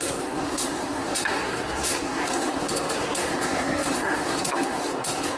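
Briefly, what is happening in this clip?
Large metal lathe turning a big steel cylinder under a heavy cut: a steady cutting noise over a constant hum.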